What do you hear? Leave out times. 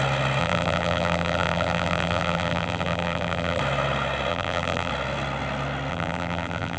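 Komatsu hydraulic excavator's diesel engine running under load while digging and loading, its higher-pitched note rising and falling as the machine works through its cycles.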